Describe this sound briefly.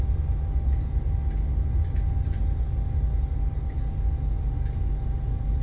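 Electric train heard from inside the driver's cab while running.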